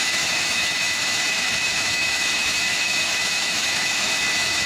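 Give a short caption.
English Electric Lightning's twin Rolls-Royce Avon turbojets running steadily: a high-pitched whine over a rushing hiss.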